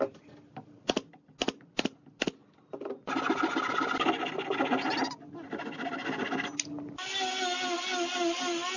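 A few sharp knocks, then a hand saw cutting through a wooden board in quick strokes. About six and a half seconds in, an angle grinder with a sanding disc starts and runs steadily, its motor whine wavering as it sands the wooden hull.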